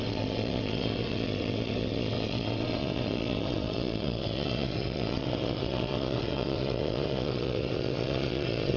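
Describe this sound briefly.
ATV (quad bike) engine running close to the microphone while riding on sand, its pitch rising and falling with the throttle.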